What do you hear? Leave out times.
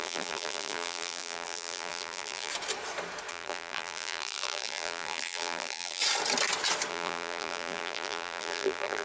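Diamond sharpening stones of a KMFS Rival guided knife sharpener rasping along a steel knife blade in repeated strokes.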